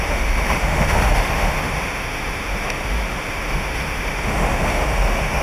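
Wind rumbling on the microphone, with a few faint ticks near the start and around half a second in.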